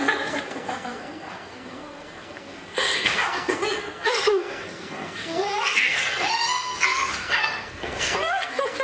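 Laughter: a baby's high-pitched delighted squeals and laughs mixed with adults laughing, starting about two and a half seconds in after a quieter stretch of voices.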